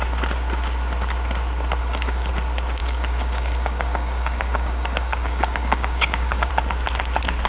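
Hoofbeats of a smooth-gaited bay mare under a rider, crunching on a gravel drive and then clopping on pavement, growing louder over the last few seconds as she comes close. A steady low rumble runs underneath.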